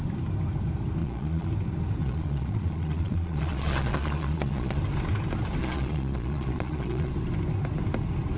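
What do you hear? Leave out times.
Steady low rumble of jet airliner engines and airflow, heard inside the passenger cabin.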